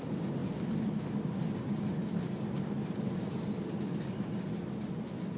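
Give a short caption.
Cabin noise of an Airbus A320 rolling out on the runway after landing.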